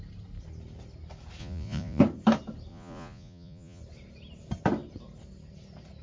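Wooden-handled hoes knocking as they are set down on a dirt floor against a bamboo wall: two sharp knocks about two seconds in, then another pair about four and a half seconds in.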